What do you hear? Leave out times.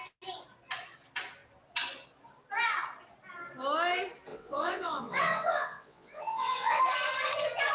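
Children's voices talking and shouting over one another.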